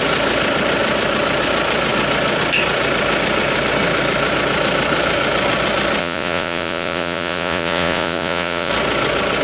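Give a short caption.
Tractor engine idling steadily, with a few faint metallic clinks as bolts are handled and fitted to the packer frame.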